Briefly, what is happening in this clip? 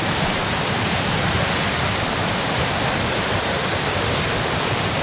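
Rain-swollen forest creek rushing over small falls and torrents: a steady, even rush of water.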